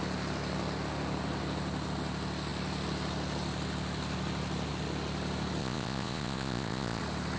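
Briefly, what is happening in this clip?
Aircraft engines running steadily as the plane taxis.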